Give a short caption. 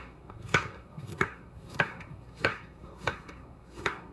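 Kitchen knife slicing a peeled cucumber into thick rounds on a cutting board.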